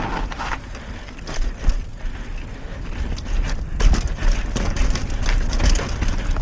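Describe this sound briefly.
Trek Marlin 6 mountain bike rolling fast down a dirt trail: tyres on dirt with repeated knocks and rattles from the bike over bumps, and wind rumbling on the camera's microphone.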